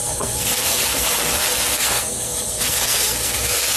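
Packaging being handled during a microphone unboxing: crinkling and rustling in two stretches, with a short lull a little past the middle, over a steady low hum.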